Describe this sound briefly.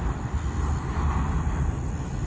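Rumble of a long container train's wagons rolling away on the rails, fading slowly as it recedes, with insects chirring in a steady high-pitched buzz.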